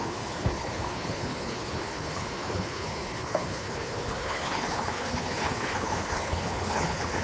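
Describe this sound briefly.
Poultry pieces sizzling in a stainless steel pot as they are stirred with wooden spatulas: a steady hiss, with a couple of light knocks of the spatulas against the pot.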